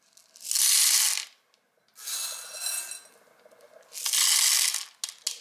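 Dried popcorn kernels poured by hand into the small steel chamber of a mini popcorn machine, rattling against the metal. There are three pours, the first and last loudest, with a few single kernels clicking near the end.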